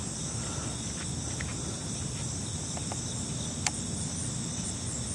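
Steady high-pitched chorus of insects trilling in the grass and trees, with a faint click about three and a half seconds in.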